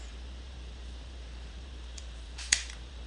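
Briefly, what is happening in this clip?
Arrow RH200 hand riveter setting a short pop rivet.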